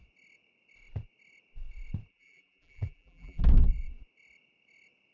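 Crickets chirping steadily in the background, with three soft knocks about a second apart and a louder, longer thud of a wooden door near the end.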